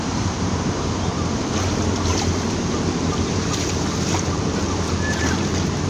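Steady rushing noise of muddy river water, mixed with wind on the microphone, with a few faint splashes from people wading through the water.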